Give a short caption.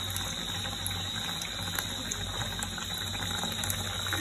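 Sel roti batter deep-frying in hot oil in a kadai.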